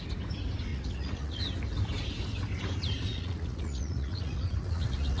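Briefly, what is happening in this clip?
Small fishing boat moving slowly across floodwater.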